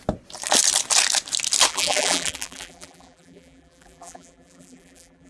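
Foil wrapper of a Topps baseball card pack being torn open and crinkled: a crackling run of tearing lasting about two and a half seconds. A few faint ticks of cards being handled follow.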